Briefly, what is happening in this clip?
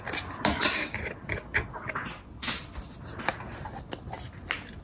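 Hands handling AAA batteries and a small remote control: an uneven scatter of small clicks and taps as the batteries are set down and pressed into the remote's battery compartment.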